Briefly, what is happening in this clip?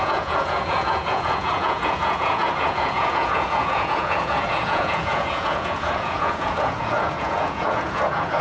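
Standard Gauge tinplate toy trains running on metal three-rail track.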